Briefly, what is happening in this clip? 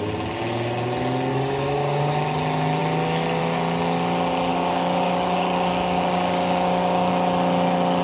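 Antique tractor engine under load during a pull.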